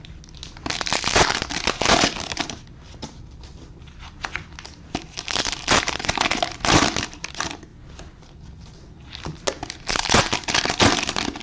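Cellophane wrapper of a trading-card cello pack crinkling and tearing as it is handled and opened, in three bouts of crackling with quieter handling between them.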